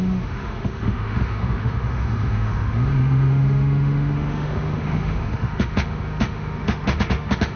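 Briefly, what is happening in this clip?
Audi B5 S4's 2.7-litre twin-turbo V6 heard from inside the cabin, its note rising as it pulls under throttle.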